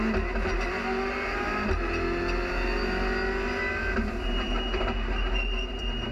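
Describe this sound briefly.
Rally car engine accelerating hard, heard from inside the cabin, its pitch climbing in several long sweeps as it pulls through the gears.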